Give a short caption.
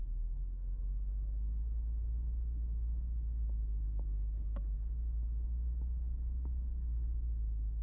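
Steady low drone of an off-road vehicle's engine heard from inside the cab.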